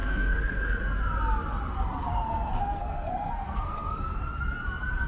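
Emergency vehicle siren wailing slowly, its pitch falling over about three seconds and then climbing back up, over a low steady rumble.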